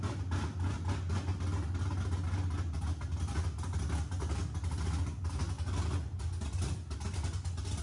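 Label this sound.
truck engine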